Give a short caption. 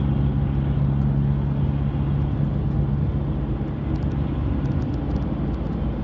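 City bus on the move, heard from inside the cabin: engine drone and road rumble.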